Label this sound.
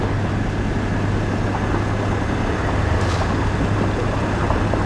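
ambient noise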